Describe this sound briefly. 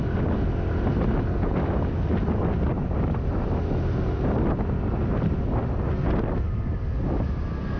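TVS Jupiter 125 scooter's single-cylinder engine running under way, buried in heavy wind noise on the action camera's microphone.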